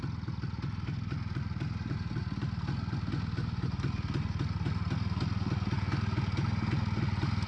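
Izh Planeta 4 motorcycle's single-cylinder two-stroke engine running steadily, gradually getting louder, then dropping away sharply near the end.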